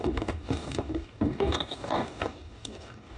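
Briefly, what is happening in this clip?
A hand working among the parts around a car engine's thermostat housing: scattered clinks, rustles and knocks of metal and plastic.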